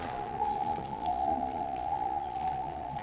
Schonbrunn desert house pigeons, Vienna
small pigeons and other birds in the desert house at Schonbrunn